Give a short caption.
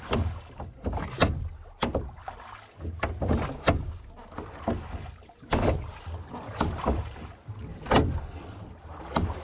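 Rowboat being rowed: wooden oars knocking and clicking in their metal oarlocks, many sharp knocks with each stroke, over a strong low rumble.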